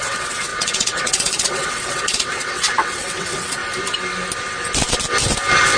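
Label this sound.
ratchet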